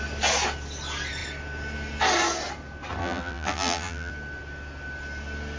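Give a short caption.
Komatsu wheel loader loading a flatbed.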